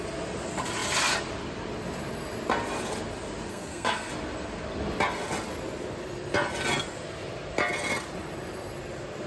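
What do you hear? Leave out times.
A steel shovel scraping along a concrete floor and scooping charred wood-chip biochar.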